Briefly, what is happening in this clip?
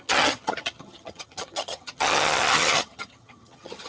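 Workshop noise while working on a car engine.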